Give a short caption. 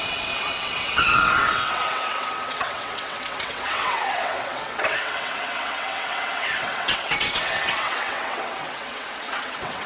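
Special-purpose drilling and chamfering machine working valve lifters under flood coolant. Its spindle motor runs with a steady whine while cutting, sweeps up and down in pitch between cuts, and gives several sharp clunks as the automatic cycle moves on.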